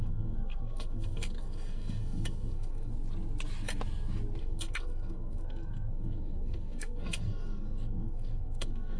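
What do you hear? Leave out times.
Steady low hum of a car's engine idling, heard inside the cabin, with scattered short sharp clicks through it.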